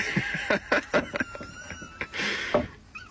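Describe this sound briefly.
Young kittens mewing.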